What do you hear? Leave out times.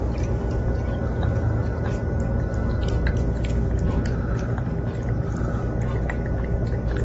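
Cat licking and chewing soft food off the tip of a metal utensil: faint wet smacking with many small clicks.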